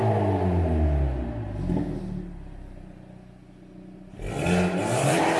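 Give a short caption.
Hyundai Excel with a swapped-in Veloster N turbocharged 2.0-litre four-cylinder engine, revved repeatedly while stationary.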